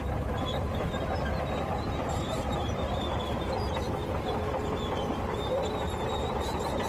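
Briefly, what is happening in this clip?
Bulldozer's diesel engine running under load with the clank and squeal of its steel crawler tracks.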